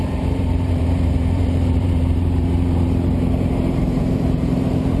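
Steady engine and propeller drone of a high-wing jump plane, heard from inside the cabin as it climbs to altitude.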